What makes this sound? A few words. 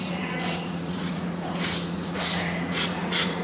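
fish scaling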